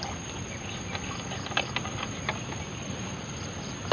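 Steady, high-pitched insect chorus, with a few light taps and knocks from a bamboo prawn trap being handled, the sharpest ones near the end.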